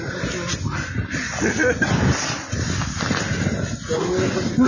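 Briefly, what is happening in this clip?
Several people trudging through deep snow: an irregular crunching and swishing of steps sinking into the snow.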